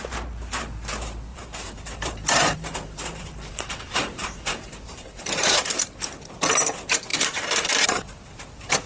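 A wooden tool drawer on metal slide rails under a steel welding table being worked: light clicks and knocks throughout, a short rattle about two seconds in, and a louder clatter of the drawer and the tools inside it around six and a half to seven and a half seconds in.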